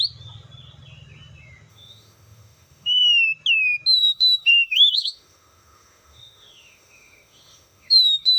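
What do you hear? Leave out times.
Oriental magpie-robin singing.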